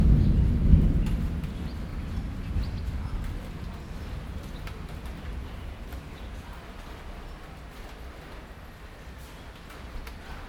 Beitou - Thunderstorm
Thunderstorm, Zoom H4n+ Soundman OKM II +Rode NT4